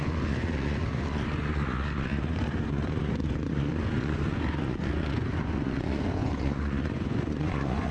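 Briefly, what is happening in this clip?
Trail motorcycle running under way on a dirt trail, its engine drone mixed with heavy low wind rumble on the microphone.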